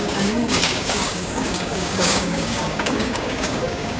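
Indistinct murmured voices in the background, with scattered light clicks and rustles of items being handled.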